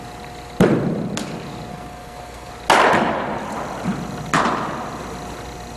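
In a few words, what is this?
baseball impact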